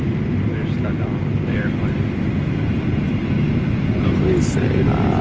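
Steady cabin noise of a jet airliner: an even, low rumble with a hiss of airflow over it.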